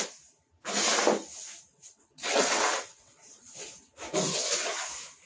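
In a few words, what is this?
shovel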